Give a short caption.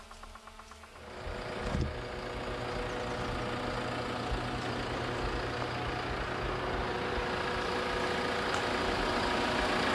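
JCB telehandler's diesel engine running as the machine drives off.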